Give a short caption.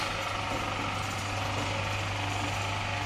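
Electric hoist motor of a rope-suspended working platform running with a steady low electric hum.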